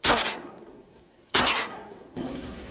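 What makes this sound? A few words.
shotgun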